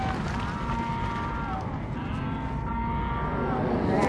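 Cattle mooing: several long calls in a row, each about a second and dropping in pitch at its end, over a low rumble.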